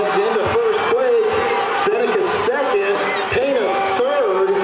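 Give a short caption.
A crowd of spectators shouting and cheering on relay runners.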